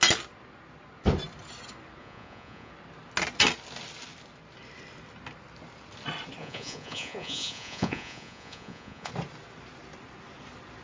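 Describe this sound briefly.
A smashed metal picture frame and its glass being handled and taken apart on a tabletop: scattered sharp clinks and taps, about half a dozen.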